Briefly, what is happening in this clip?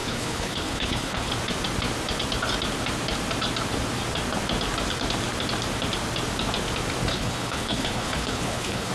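A kitten's paws and claws tapping and scratching against mirror glass.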